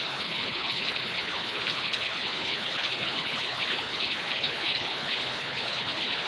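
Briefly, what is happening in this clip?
Heavy rain pouring steadily onto a paved road and puddles, an even hiss of drops.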